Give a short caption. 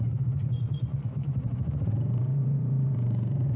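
Motorcycle engine of a tricycle heard from inside its sidecar while riding.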